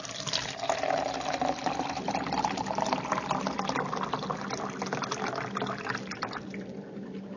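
Water pouring into a glass: steady splashing that starts suddenly and becomes softer and duller near the end.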